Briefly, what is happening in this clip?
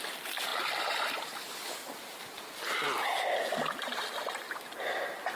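Hooked salmon thrashing and splashing at the water's surface close to the bank while being played to the net, in irregular bursts.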